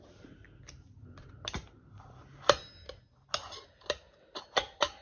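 A run of sharp clicks and taps from handling a new drinking cup, its lid and its straw. The loudest click is a little under three seconds in.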